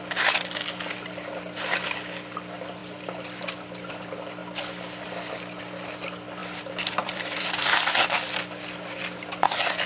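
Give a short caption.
Water running through an underflow sluice trap over a steady low hum, while a spoon scrapes and knocks in a bowl, dumping sand, black sand and gravel into the trap.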